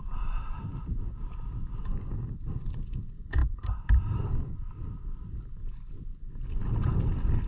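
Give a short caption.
Wind buffeting the microphone over water lapping against a kayak's hull.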